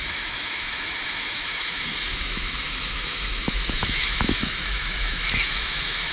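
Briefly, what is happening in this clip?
Steady rushing of a waterfall close by, with a low rumble under it and scattered short clicks and knocks from the climber's carabiners and gloved hands on the via ferrata's steel cable.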